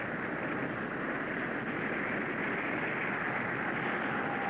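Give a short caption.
Roar of rushing wind from a tornado: a steady rushing noise that grows gradually louder.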